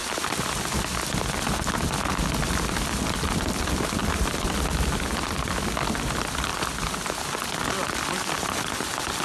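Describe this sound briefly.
Steady rain falling on forest leaves and undergrowth: a dense, even patter of many small drop hits.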